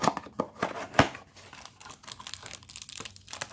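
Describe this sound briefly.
Plastic wrapping being torn and crinkled off a cardboard trading-card box, in two long spells of dense rustling with a few sharp clicks and quiet gaps between.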